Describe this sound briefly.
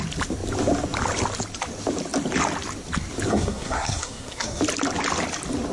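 Paddling a kayak on a lake: water splashing and lapping at the paddle and hull.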